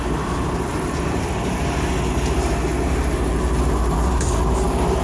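Steady low machine hum with an even hiss from commercial kitchen refrigerators and ventilation, with one short click about four and a half seconds in.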